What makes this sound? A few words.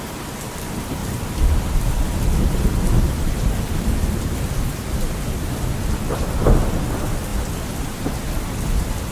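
thunderstorm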